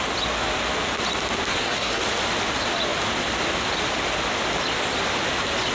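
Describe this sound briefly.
Steady outdoor background hiss by a river, with faint, short high chirps from birds scattered through it.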